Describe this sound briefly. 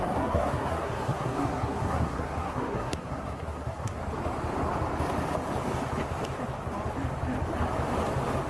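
Shallow surf washing on a sandy beach and water sloshing around stingrays thrashing in the shallows, over a steady wind rumble on the microphone.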